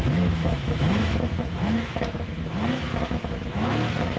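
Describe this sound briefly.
BMW M5 F90's twin-turbo V8 accelerating hard from a standing start.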